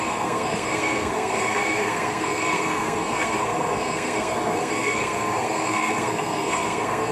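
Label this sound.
coffee machine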